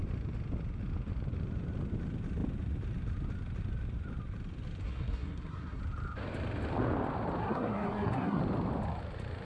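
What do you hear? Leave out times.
Tandem paramotor trike's engine and propeller running steadily in flight, with wind buffeting the microphone.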